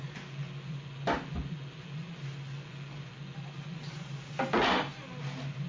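Objects being handled and set down: one sharp knock about a second in and a louder clatter near the end, over a steady low hum.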